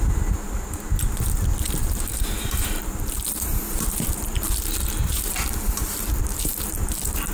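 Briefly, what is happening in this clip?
Fingers kneading and mixing cooked rice and curry on a steel plate.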